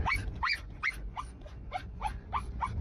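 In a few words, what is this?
dog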